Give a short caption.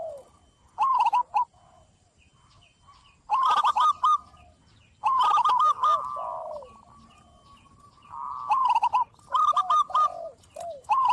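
Zebra dove (perkutut) cooing.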